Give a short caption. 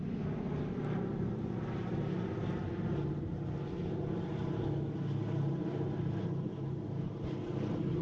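Boeing B-17 Flying Fortress flying overhead.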